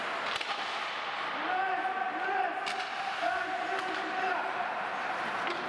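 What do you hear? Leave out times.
Ice hockey play on an indoor rink: skate blades scraping the ice, sticks and puck clacking, and sharp knocks of the puck or players hitting the boards, with players shouting to each other.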